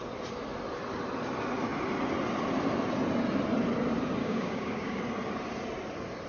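A passing vehicle: a rushing noise that slowly swells to a peak about three and a half seconds in, then fades away again.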